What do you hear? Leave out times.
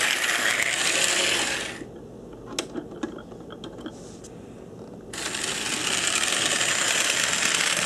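Vintage AHM HO-scale diesel switcher model running on the track, its small electric motor and gears whirring with a gritty, rattling sound.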